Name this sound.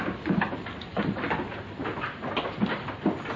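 goat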